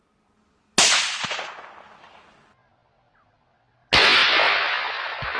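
Two .223 Remington rifle shots about three seconds apart, each a sharp crack that fades away in a rolling echo, with a short knock about half a second after the first. The second shot's echo lasts longer.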